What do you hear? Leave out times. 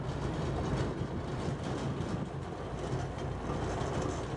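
A tractor's engine running as it slowly pulls an Aveling-Barford road roller, whose steel drums rumble and clatter over the road, with a steady low engine hum throughout.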